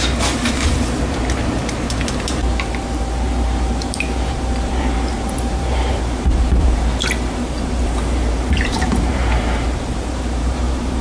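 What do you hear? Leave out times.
Kitchen preparation sounds: scattered clinks and taps of dishes and utensils.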